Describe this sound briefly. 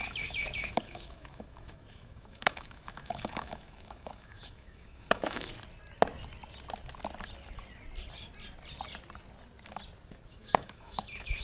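Hands crumbling clods of dry dirt into a basin of muddy water: irregular crackles and sharp clicks as the chunks break, with small splashes and drips. A bird chirps in quick runs a few times in the background.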